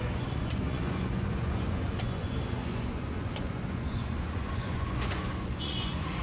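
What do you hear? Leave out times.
Steady rumble of road traffic.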